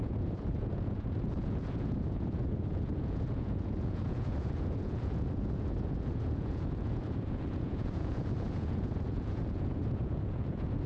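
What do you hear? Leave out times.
Steady wind buffeting the microphone on a ship under way at open sea, a constant low rumble with the rush of wind-driven waves beneath it.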